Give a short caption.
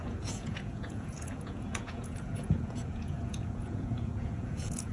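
Eating rice by hand: irregular soft, wet clicks and smacks of sticky rice mixed with fried egg and dal, over a steady low hum.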